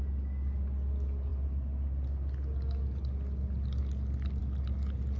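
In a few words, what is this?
water fountain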